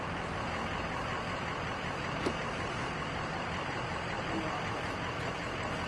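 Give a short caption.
A steady engine-like drone runs through.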